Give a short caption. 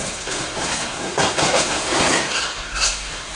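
Scattered light clicks, knocks and rustles of small objects being handled, someone rummaging to grab something.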